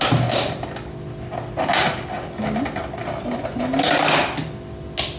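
Kitchen handling noises: a few short, sharp clacks and rattles of utensils and a plastic food container being handled on a countertop, the loudest and longest about three and a half seconds in, over a faint steady hum.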